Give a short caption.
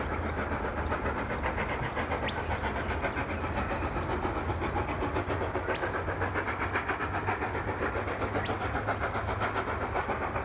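South Maitland Railways 10 class steam tank locomotives working a train, a steady rumble of exhaust and rolling stock.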